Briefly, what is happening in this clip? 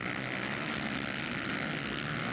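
A pack of four-stroke motocross bikes (Honda CRF230F/CRF250F class) revving hard and racing together. Several engines rise and fall in pitch in a dense, continuous mass.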